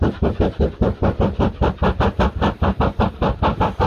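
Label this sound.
steam locomotive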